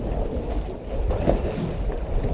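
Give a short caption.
Wind buffeting the microphone over the wash of choppy sea water against a small boat's hull, an uneven low rumble.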